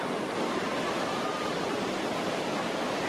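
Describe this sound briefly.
Whitewater rapids rushing steadily: a constant, even noise of churning river water.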